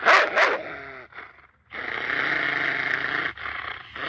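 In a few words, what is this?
dog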